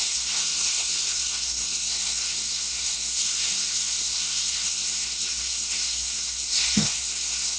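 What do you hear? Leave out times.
Diced chicken sizzling in a ceramic frying pan, a steady hiss.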